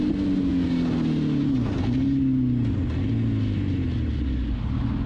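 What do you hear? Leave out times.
Yamaha Raptor quad's swapped-in Yamaha R1 RN19 inline-four engine pulling hard under acceleration, its pitch climbing and falling back several times as it runs up through the gears.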